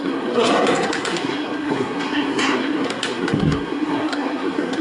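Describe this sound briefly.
Aluminum extrusion framing and a gusset plate being handled: light metallic clicks and knocks.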